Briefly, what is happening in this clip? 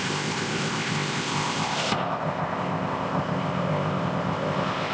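Classic Mini's A-series four-cylinder engine idling steadily with the bonnet open.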